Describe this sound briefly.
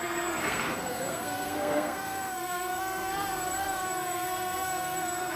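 Electric motors and propellers of a multirotor drone, heard through its onboard camera.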